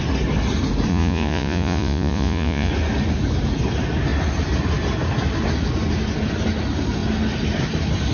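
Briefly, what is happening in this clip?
Freight cars of a passing train rolling by in a steady rumble, their wheels clattering over the rail. The crossing bells ring through it, the WCH mechanical bell sounding pretty rough.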